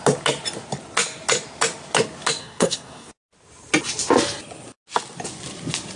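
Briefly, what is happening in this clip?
Knife chopping ginger on a cutting board.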